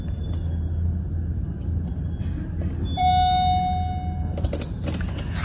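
Elevator arrival chime: a single ding about two and a half seconds in that rings for about a second and a half, signalling that the called car has arrived. A steady low hum runs underneath, and a few sharp clicks follow the chime.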